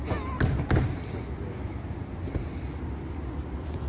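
Two sharp thuds in quick succession, about a third of a second apart, just under a second in, over a low steady background hum.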